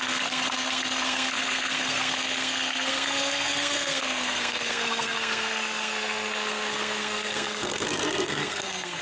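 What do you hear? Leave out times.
Bosch electric hand mixer whirring as its twin beaters whip runny cake batter in a ceramic bowl. It runs steadily.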